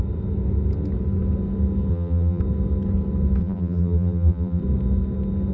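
Cabin noise inside a taxiing Airbus A320neo: a steady low rumble with an even engine hum.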